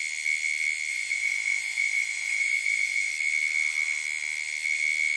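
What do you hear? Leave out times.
Night chorus of calling animals at a waterhole: a steady, high-pitched unbroken drone, with a regular pulsing call in a higher register on top of it.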